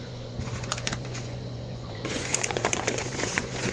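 Thick clear plastic bag crinkling and rustling as it is handled, with a few light clicks in the first second. The crinkling gets louder and denser about two seconds in, over a steady low hum.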